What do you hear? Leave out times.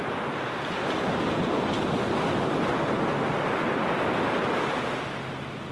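Small waves washing onto a sandy beach.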